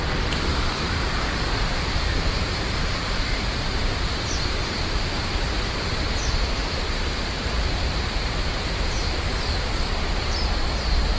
桃米溪, 埔里鎮桃米里, Taiwan - Walking along beside the stream
Walking along beside the stream, Traffic Sound
3 September 2015, 07:37